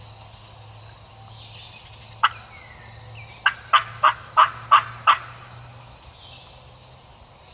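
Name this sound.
turkey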